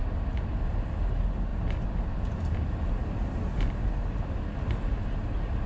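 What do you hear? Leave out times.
Car driving on a snowy, slushy road, heard from inside the cabin: a steady low rumble of engine and tyre noise.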